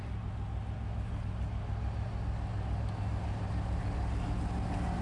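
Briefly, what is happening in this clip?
A 2M62U twin-section diesel locomotive hauling a freight train approaches and passes.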